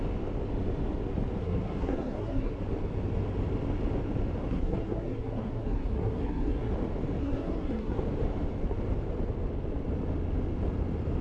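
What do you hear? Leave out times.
Triumph Tiger Explorer 1200 motorcycle ridden at a steady cruise: a constant engine drone with wind rushing over the camera microphone, unchanging throughout.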